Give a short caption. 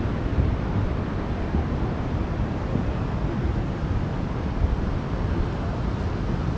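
Steady outdoor rushing noise, heaviest in the low end, with no distinct events.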